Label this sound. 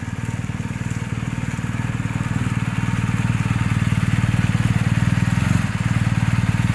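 motorcycle engine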